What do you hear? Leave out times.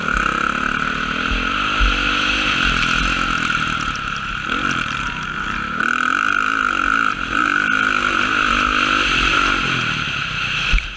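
Motocross bike engine revving up and down repeatedly as it is ridden hard around a dirt track, heard from the rider's helmet.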